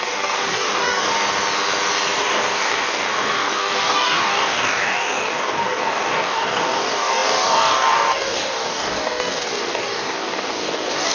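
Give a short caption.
Several small two-stroke moped engines buzzing at high revs, their pitch rising and falling with the throttle.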